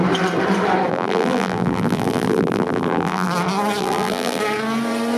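Racing car engine under load, its note rising and falling as it revs through the gears.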